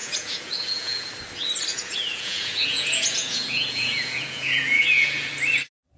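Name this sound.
water, birds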